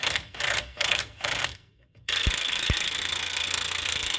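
Cordless impact wrench on a truck's tie rod end nut. It fires in a string of short pulses, about three a second, stops briefly, then runs steadily with a high whine from about two seconds in to spin the nut off.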